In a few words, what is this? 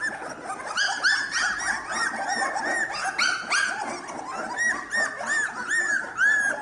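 puppies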